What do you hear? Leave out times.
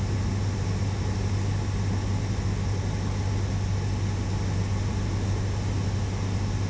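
Steady drone of a single-engine light aircraft's piston engine and propeller in level flight, heard from inside the cabin, dominated by a strong low hum.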